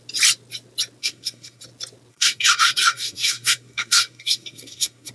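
Watercolor brush stroking and dabbing on paper, softening and blending a wet wash: faint, quick, irregular brushing swishes.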